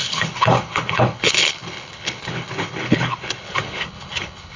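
A few sharp metallic clicks and knocks in the first second or so, then faint scraping and ticking, as the armature of a Warn 2500 ATV winch motor is handled and worked up out of its housing.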